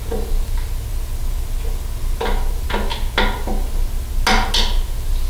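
Several light metallic clicks and taps as a small wrench tightens the GPS cable's SMA connector on the radio, over a steady low hum. A sharper pair of clicks comes about two-thirds of the way through.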